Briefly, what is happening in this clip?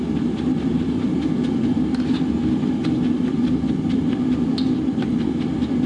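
Gas wok burner running loud and steady under a wok of hot oil where rice is being deep-fried into crispy rice.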